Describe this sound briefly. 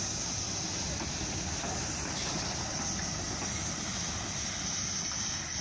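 A steam-hauled train passing close by, its coach wheels clicking and rumbling over the rails while class 423.0 steam tank locomotive 423.0145 goes by with a steady hiss of steam.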